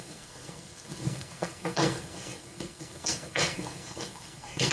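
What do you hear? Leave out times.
Irregular metallic clicks and clinks of hands working a cotter pin and clevis pin loose in the steel pedal linkage of a Snapper mower deck. Some of the knocks ring briefly.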